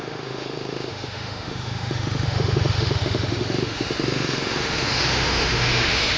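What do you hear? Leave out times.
Outdoor traffic noise with a haze of wind on the microphone.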